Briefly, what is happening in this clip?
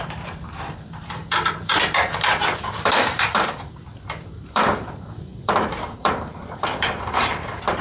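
Cut wire being looped and fastened around a gate to make a latch: irregular small clicks and taps.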